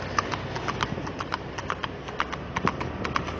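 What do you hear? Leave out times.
A horse's hooves clip-clopping quickly on an asphalt road in a steady, fast rhythm.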